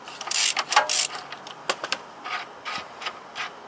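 Hand ratchet wrench clicking as it turns the bolt of a car's front lower control arm: a louder cluster of clicks in the first second and a half, then a steady run of about two or three clicks a second.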